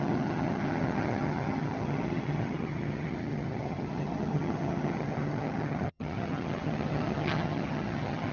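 Pacific surf breaking and washing up on a sandy beach: a steady rush of waves, which cuts out for an instant a little past the middle.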